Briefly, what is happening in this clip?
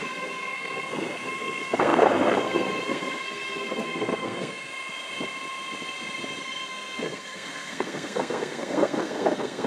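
Hitachi Class 800 (LNER Azuma) train.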